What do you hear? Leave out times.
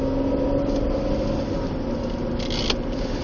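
Patrol car driving, engine and road noise heard inside the cabin, with the engine tone drifting slightly and a few short clicks.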